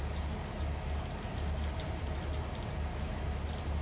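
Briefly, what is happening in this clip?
Scania OmniDekka double-decker bus heard from inside the passenger saloon, its engine worked hard at speed.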